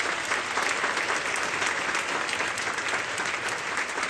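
A large theatre audience applauding, a dense steady clapping that holds throughout.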